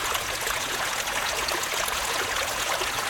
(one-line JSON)
{"title": "Yongxing Rd., Xindian Dist., New Taipei City - Water sound", "date": "2012-02-21 14:47:00", "description": "Water sound\nZoom H4n+Rode NT4", "latitude": "24.94", "longitude": "121.54", "altitude": "49", "timezone": "Asia/Taipei"}